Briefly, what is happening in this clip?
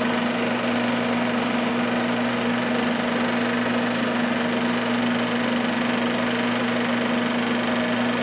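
A home-movie film projector running: a steady mechanical whir with a constant low hum.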